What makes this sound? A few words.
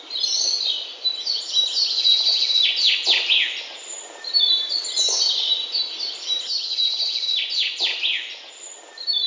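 bird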